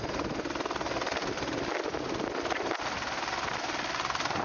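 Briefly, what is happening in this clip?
Rescue helicopter running close by with its rotor turning.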